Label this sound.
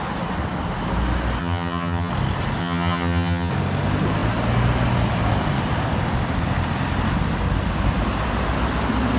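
car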